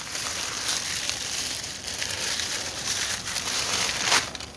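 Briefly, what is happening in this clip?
Rustling and crinkling of packaging being handled.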